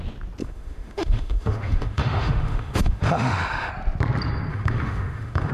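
Basketball bouncing on a hardwood gym floor: a string of irregular dribbles, with one louder bounce about two and a half seconds in, echoing in the large gym.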